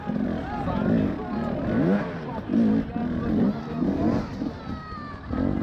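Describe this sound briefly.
Enduro dirt bike engine revving hard under load.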